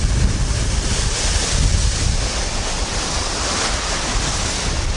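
Baltic Sea surf breaking and washing in foam around wooden groynes, a steady churning rush of water. Strong wind buffets the microphone with a low rumble throughout.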